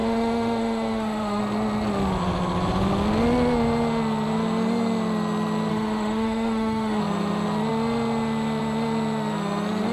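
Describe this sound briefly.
Brushless motors and propellers of a scratch-built Battle-H FPV quadcopter buzzing in flight, the pitch rising and falling as the throttle changes.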